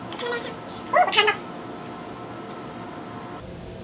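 Two short, high-pitched meow-like calls, a faint one about half a second in and a louder one about a second later, over a faint steady hum that cuts off near the end.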